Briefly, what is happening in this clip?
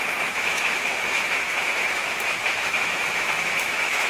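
Steady rain falling, an even hiss with scattered faint ticks of individual drops.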